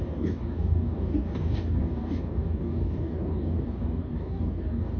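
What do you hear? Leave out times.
Cabin noise inside a Hiroshima Electric Railway 1000-series Green Mover LEX low-floor tram: a steady low hum and rumble, with a few faint clicks.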